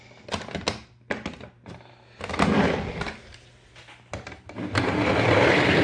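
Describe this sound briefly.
Clear plastic model train display cases being handled: scattered clicks and knocks as the cases are picked up and set down.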